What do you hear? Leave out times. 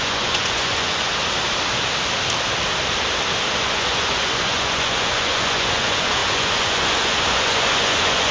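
Whitewater cascade rushing over granite slabs: a steady water roar that grows gradually louder.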